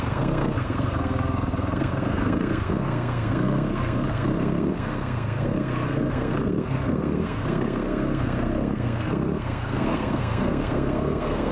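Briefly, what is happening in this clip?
Yamaha WR450F's single-cylinder four-stroke engine running under a rider.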